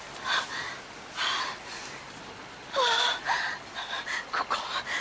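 A woman's breathy gasps, then a short, slightly falling cry about three seconds in, followed by several quick, sharp breaths.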